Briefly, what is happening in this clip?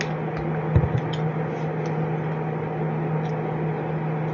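A steady low appliance hum runs throughout, with scattered small clicks of a metal spoon against a plastic cup and eating sounds.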